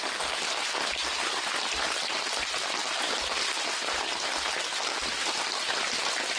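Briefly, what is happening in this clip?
Heavy rain falling steadily, with many separate drops striking a surface.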